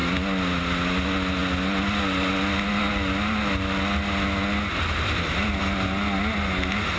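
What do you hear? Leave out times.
Honda CRF250R single-cylinder four-stroke dirt-bike engine running hard under constantly varying throttle, with wind rushing over the onboard microphone.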